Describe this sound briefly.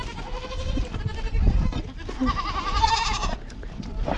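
Goats bleating.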